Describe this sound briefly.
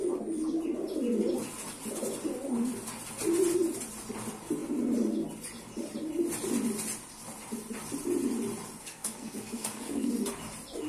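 Domestic pigeons cooing over and over in low, repeated calls.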